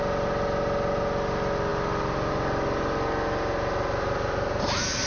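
A small motor running steadily with an even whine of several held tones over a low hum. About five seconds in, a tone glides up and holds while a hiss comes in.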